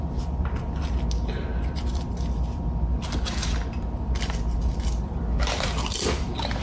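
Crunchy potato chip, an original Zapp's, bitten and chewed together with a piece of pickled pig lip. Faint, irregular crunches start a little before the middle and come in a short cluster in the second half.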